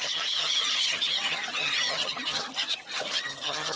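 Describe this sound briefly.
A flock of Canada geese honking together with many gulls calling, a dense, continuous din of overlapping calls from birds crowding in to be fed.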